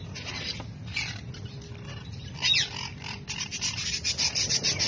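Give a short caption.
Sun conures and other small parrots squawking and screeching in short, high-pitched calls.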